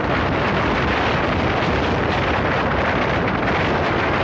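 Steady rushing noise of the Jan Shatabdi Express passenger train running over a river bridge, heard from an open coach door, with wind buffeting the microphone.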